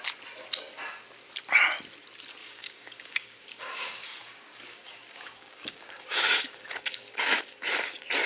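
A person slurping jjamppong noodles out of spicy broth: one loud wet slurp about a second in, then several quick slurps in the second half.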